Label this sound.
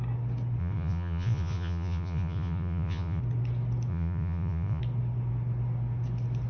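slime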